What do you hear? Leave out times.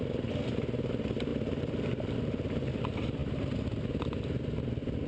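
KTM 350 EXC-F single-cylinder four-stroke enduro bike running steadily at low speed over creek-bed rocks, with a few sharp knocks from the stony ground.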